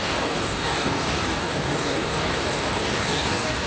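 Large waterfall close by: a loud, steady rush of falling water with no rhythm or break.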